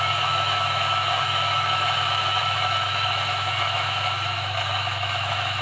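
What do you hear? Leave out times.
DF64 64 mm flat-burr coffee grinder grinding a single dose of espresso beans: a steady motor hum under a dense grinding rasp and a thin whine.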